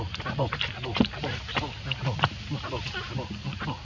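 Macaques giving short grunts and squeaky calls, a baby macaque among them calling out, with people's voices mixed in.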